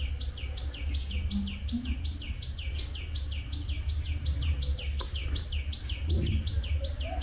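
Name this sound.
bird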